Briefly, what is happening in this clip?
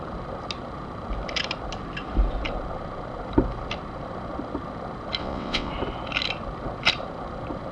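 Light metallic clicks and clinks of a small tubing cutter being loosened and turned around a steel shotgun barrel, scattered irregularly.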